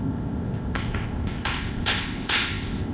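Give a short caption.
Billiard balls clacking together under a toddler's hands.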